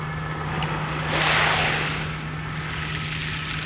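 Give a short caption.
Small sea waves breaking and washing over a pebble beach.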